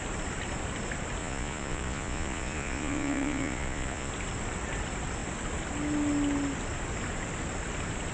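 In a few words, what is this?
dove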